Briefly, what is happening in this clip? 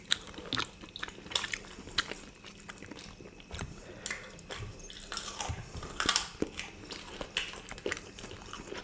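Two people eating rice, curry and roast chicken with their hands, close to the microphone: steady chewing and biting with many short wet smacks and clicks.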